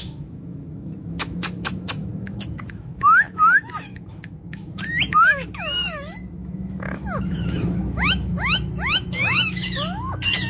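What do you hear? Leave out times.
Several Alexandrine parakeets calling and chattering: bursts of short squawks and whistled, sliding notes, with brief pauses between clusters of calls.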